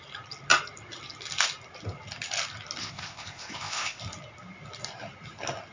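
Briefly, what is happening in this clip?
Wet eating sounds.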